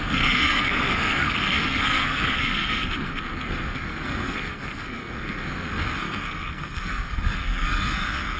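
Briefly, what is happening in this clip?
Skis sliding and hissing over snow on a downhill run, with wind rushing and rumbling on the camera microphone.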